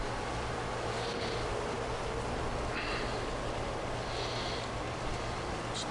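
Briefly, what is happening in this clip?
Steady outdoor background noise with wind on the microphone and a low hum.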